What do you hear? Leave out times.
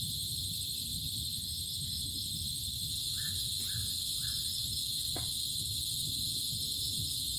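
Steady, dense chorus of crickets and cicadas.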